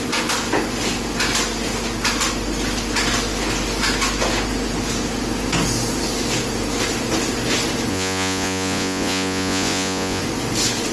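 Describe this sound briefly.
Steelco steam sterilizer running mid-cycle.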